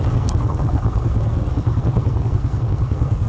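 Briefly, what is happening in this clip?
Lanz Bulldog single-cylinder two-stroke hot-bulb engine running steadily at idle, with a fast, even beat.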